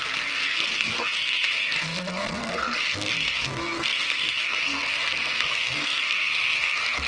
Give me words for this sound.
Sound effects > Other mechanisms, engines, machines
Static sound
Made back in June 2024. I apologise for not being active since 6+ months.